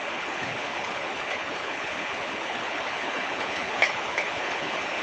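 Steady hiss of heavy rain. About four seconds in, a spoon clinks sharply against a stainless steel bowl, with a lighter clink just after.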